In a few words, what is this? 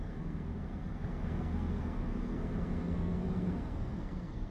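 truck engine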